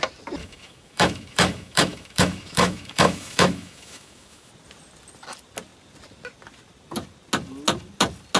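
Hammer driving nails into bamboo wall slats: a quick run of about eight sharp blows, roughly three a second, then after a pause a second run of lighter ones.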